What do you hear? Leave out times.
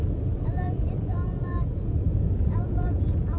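Steady low rumble of a car's engine and tyres on the road, heard inside the moving cabin.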